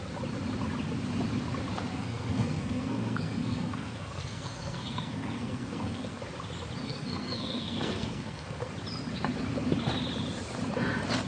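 Woodland ambience: a steady low background rumble with small birds chirping now and then in the second half, and a few soft clicks near the end.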